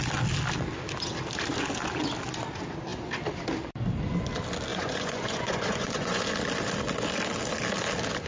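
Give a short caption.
Dry cement chunk crumbling in the hands: a grainy, crunchy crackling of many small breaks.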